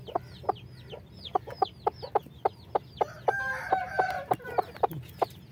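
Chickens clucking in short sharp calls, about two to three a second, with one longer drawn-out call about three seconds in.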